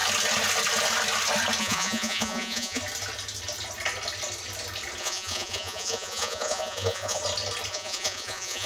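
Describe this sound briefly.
A stream of water pouring from an inlet pipe into a partly filled tank, splashing steadily onto the water surface.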